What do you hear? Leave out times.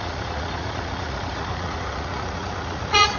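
Heavy trucks arriving in a convoy.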